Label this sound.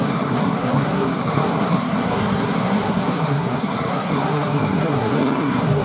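tractor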